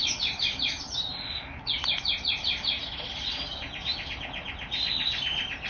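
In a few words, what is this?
finch chick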